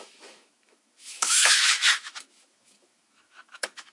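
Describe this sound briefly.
Small magnetic balls rasping and clattering against one another as sheets of them are pressed and folded together by hand, in short separate bursts with sharp clicks between as balls snap into place.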